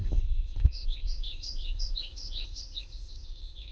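Small birds chirping: a rapid run of short, rising chirps, several a second, starting about half a second in, over a steady low rumble.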